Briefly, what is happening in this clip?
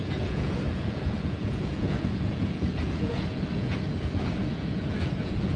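Freight train of oil tank cars rolling steadily past, a constant rumble with the wheels clicking over the rail joints.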